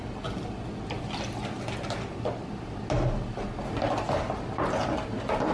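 Water poured from a plastic bottle into a plastic tub of glue, then hands and a spoon stirring and squishing the wet, watery slime with small irregular squelches and taps. A single sharp thump about three seconds in, as the bottle is set down on the wooden table.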